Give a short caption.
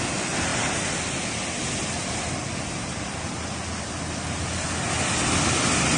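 Ocean surf breaking on a sandy beach.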